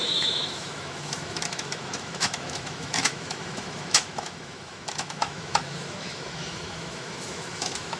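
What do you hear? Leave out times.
Irregular clicks and taps of plastic printer parts being handled and fitted by hand in an Epson L130 inkjet printer's paper-feed assembly, over a steady background hiss.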